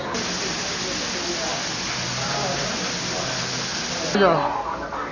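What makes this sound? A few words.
steam effect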